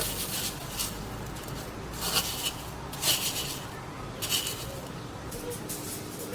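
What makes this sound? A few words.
cornflakes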